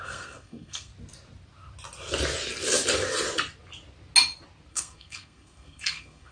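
Metal spoons and chopsticks clicking and scraping against ceramic soup bowls during a meal, with chewing; a sharp clink about four seconds in is the loudest. About one and a half seconds in comes a longer noisy rush lasting about a second and a half.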